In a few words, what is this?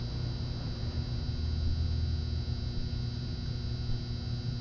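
mains hum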